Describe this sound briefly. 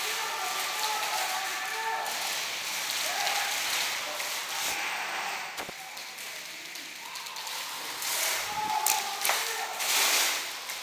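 Airsoft guns firing in short rapid bursts, with thuds and knocks among them, and people's voices.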